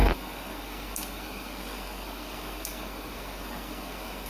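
Background noise cuts off abruptly just after the start, leaving quiet room tone with three faint, sharp computer mouse clicks about a second and a half apart.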